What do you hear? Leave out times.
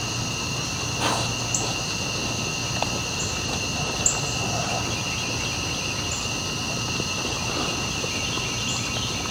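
Steady chorus of crickets and other night insects trilling.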